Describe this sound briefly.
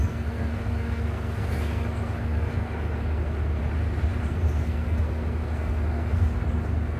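Interior ride noise of a 2013 New Flyer XD40 diesel city bus: a steady low engine and drivetrain drone with road noise and faint light rattles.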